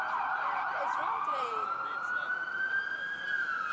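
Emergency vehicle siren sounding loudly, drowning out talk: it warbles at first, then holds a slow wail that rises for a few seconds and begins to fall near the end.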